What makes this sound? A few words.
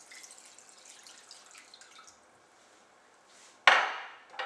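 liquid pouring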